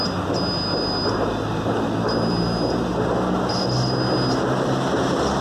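Clamp multimeter in continuity mode giving short high beeps, about four of them, each under a second, as its probes touch the electric water heater's upper thermostat terminals. The beep shows the thermostat has continuity. A steady rushing background noise runs underneath.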